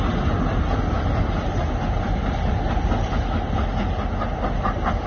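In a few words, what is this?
train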